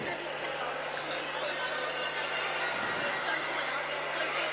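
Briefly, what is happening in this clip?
Many voices of players and spectators talking and calling out, echoing in a large sports hall, with a few dull thumps.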